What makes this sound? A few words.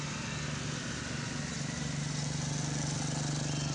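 vehicle engine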